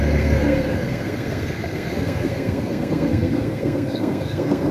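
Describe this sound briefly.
Outboard motor of a small tour boat running steadily, heard from aboard.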